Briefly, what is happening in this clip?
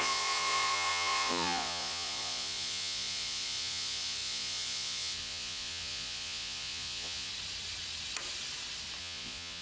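Wilton 2456 geared-head drill press with a multi-spindle head running, its gearbox giving a steady gear whine.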